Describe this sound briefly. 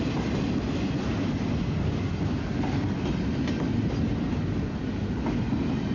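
Freight train cars (double-stack well cars, covered hoppers and tank cars) rolling steadily past, their steel wheels on the rails making a continuous rumble.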